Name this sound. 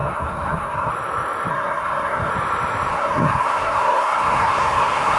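freight train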